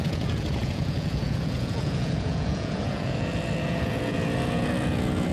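Several vintage motorcycles and a scooter running at low speed as they ride past, a steady, pulsing low engine rumble.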